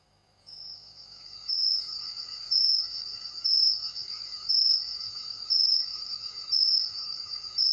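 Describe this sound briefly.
Crickets chirping.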